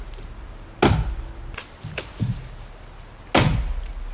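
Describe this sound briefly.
Axe chopping wood.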